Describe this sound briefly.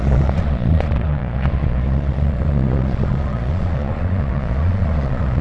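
Steady low drone of a river passenger vessel's diesel engines running at speed.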